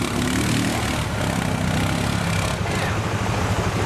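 ATV engine running as the four-wheeler ploughs through a shallow creek, its tyres throwing up splashing water.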